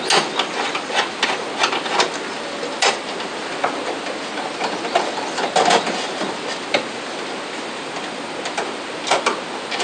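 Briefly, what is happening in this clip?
Irregular light clicks and small metallic taps of a bare copper ground wire being worked into the ground bar of a metal breaker panel, some sharper than others, coming at uneven intervals.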